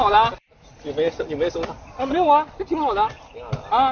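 Conversational speech only: a few short spoken phrases with pauses between them, and no other sound standing out.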